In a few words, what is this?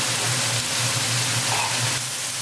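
frying food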